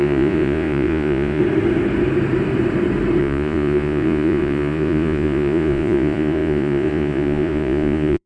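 Cornell 1.8 L cool-touch stainless steel electric kettle heating water: a steady rushing rumble with a low hum. It cuts off suddenly near the end.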